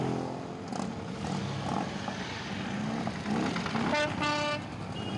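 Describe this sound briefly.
A column of motorcycles, big cruisers and sport bikes, riding past at low speed, their engines running and revving up and down as they go by one after another.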